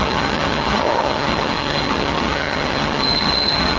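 Workout interval timer giving three short high beeps about three seconds in, signalling the end of the exercise interval, over a low steady room hum.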